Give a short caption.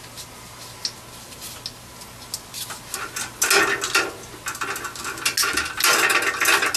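Hand tools and wiring being handled on a sheet-metal fluorescent fixture.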